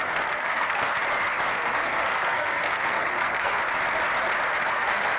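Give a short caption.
An audience applauding steadily, a dense even clapping.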